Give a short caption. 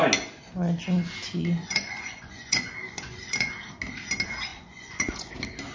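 Cutlery and dishes clinking and clattering: a string of sharp clicks and knocks, several with a brief ringing tone after them.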